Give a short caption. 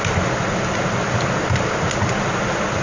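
Keys of a Casio fx-991EX ClassWiz scientific calculator being pressed: scattered, irregular soft clicks over a faint steady hiss.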